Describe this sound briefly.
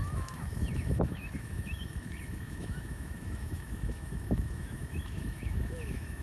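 A steady high chorus of spring peepers.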